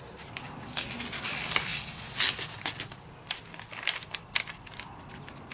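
Masking tape being peeled up from a painted surface along with the newspaper masking, giving irregular crinkling and short tearing crackles that start about a second in.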